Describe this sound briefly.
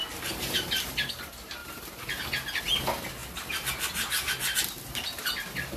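Young Harzer Roller canaries bathing in a flight box: a steady busy flutter of wings beating in and around the bath, with short chirping calls.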